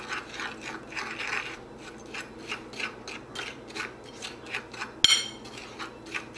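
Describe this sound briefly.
Metal spoon stirring sugar and ground cinnamon on a glazed ceramic plate: an irregular run of gritty scrapes, broken by several sharp clinks of the spoon against the plate.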